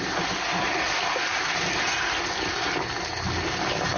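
Wooden spoon stirring a simmering beef stew in a stainless steel pan, over a steady hiss of the sauce cooking, with a few light knocks of the spoon against the pan.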